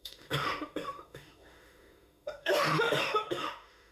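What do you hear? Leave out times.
A woman coughing hard into her fist in three bouts.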